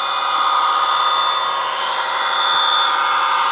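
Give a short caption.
Bachmann Class 57 model locomotive's factory DCC sound: a recorded diesel engine running under power, played through a pair of small tablet speakers fitted in place of the standard speaker. It gets louder as the model approaches.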